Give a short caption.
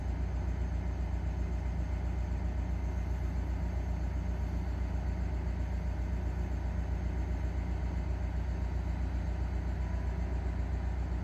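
Caltrain diesel-electric locomotive idling with a steady low hum.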